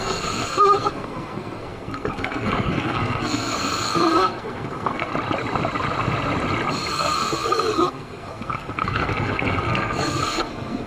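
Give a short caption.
Scuba regulator breathing heard through an underwater camera housing.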